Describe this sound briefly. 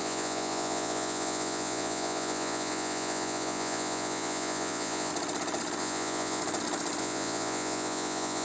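Engine-driven drum concrete mixer running steadily as it churns a batch of concrete.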